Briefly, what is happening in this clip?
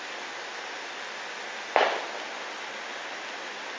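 Steady rain falling.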